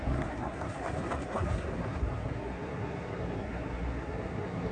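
A hooked brown trout splashing at the water's surface on a fly line, a few short splashes in the first two seconds, the loudest about one and a half seconds in, over steady river water noise.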